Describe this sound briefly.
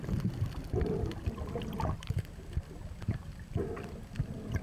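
Water sloshing and gurgling against a camera recording underwater, muffled and low-pitched, with irregular thumps and scattered clicks throughout.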